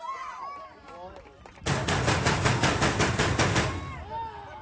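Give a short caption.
High-pitched shouting voices on a football pitch.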